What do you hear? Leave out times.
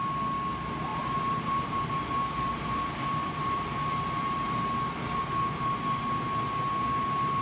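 Kärcher CBC rollover car wash gantry running its brush wash.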